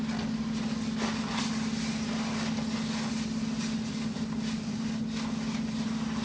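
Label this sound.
water tap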